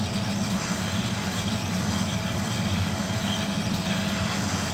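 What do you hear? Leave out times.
Hot air rework station running steadily, blowing hot air onto a chip on a desktop motherboard: a constant low drone with a faint steady whine over it.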